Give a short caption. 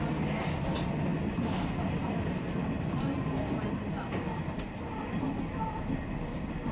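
KiHa 110 diesel railcar running along the line, heard from on board: a steady low engine and rolling rumble, with the clack of wheels over rail joints now and then.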